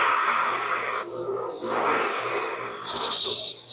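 A person slurping a mouthful of curly Taiwan-style noodles off chopsticks: two long slurps of about a second each, then a short, sharper one near the end.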